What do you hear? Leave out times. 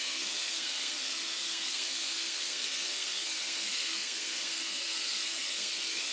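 Fadal VMC-15XT CNC mill running a 1/16-inch carbide end mill at 20,000 rpm in a Lyndex 5:1 speed-increaser head, milling a Delrin rod: a loud, steady hiss with a constant hum underneath.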